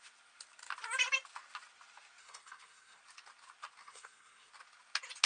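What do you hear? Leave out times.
Scattered rubbing, shuffling and light knocks and rattles from handling particleboard bookcase panels on carpet.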